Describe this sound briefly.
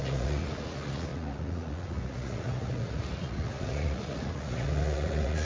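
City street traffic: a steady low engine rumble from vehicles.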